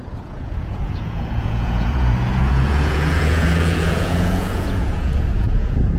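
A car passing close by, its engine hum and tyre noise building to a peak around the middle and then fading away.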